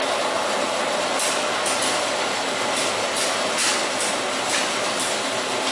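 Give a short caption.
SPA FireSense+ fire suppression system, with its bottle mounted upside down, discharging 4Fire Universal agent through its nozzles in a continuous loud hiss.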